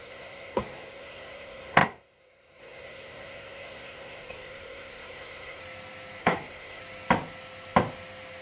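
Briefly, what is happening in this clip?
About a dozen scattered sharp knocks and clacks as a wooden board and a perforated steel muffler core are handled and positioned in a bench vise, with a steady hum underneath.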